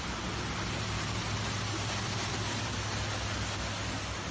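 Steady hiss of heavy rain and floodwater rushing across a street, with a low rumble that swells for a couple of seconds around the middle.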